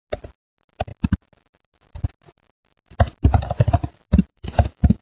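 Typing on a computer keyboard: irregular keystroke clicks in small clusters, densest about three seconds in.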